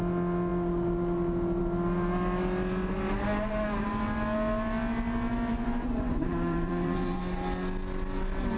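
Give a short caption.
Mazda MX-5 Miata (NC) four-cylinder engine heard from inside the cabin, pulling out onto the track.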